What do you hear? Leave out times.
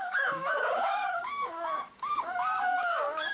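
Several 3½-week-old Cardigan Welsh Corgi puppies howling together, their high, wavering voices overlapping.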